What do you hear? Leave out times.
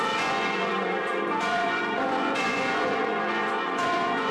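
Large swinging bronze bells ringing.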